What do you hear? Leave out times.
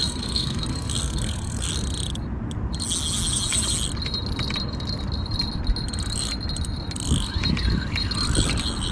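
Spinning reel cranked in uneven spells under the load of a large hooked fish, its gears whirring, over a steady low rumble.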